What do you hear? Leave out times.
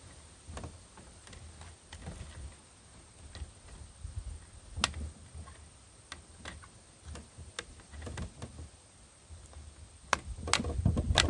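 Dell Inspiron 15 7567 plastic screen bezel being handled and pressed onto the laptop lid, making scattered sharp clicks and snaps as its clips seat.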